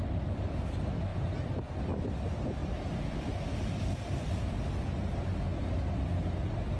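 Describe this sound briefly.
Steady road traffic noise from cars and buses passing on a busy city street, with a heavy low rumble.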